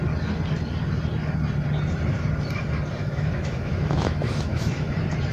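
Steady low engine hum and road noise of a moving vehicle, heard from inside its cabin as it drives.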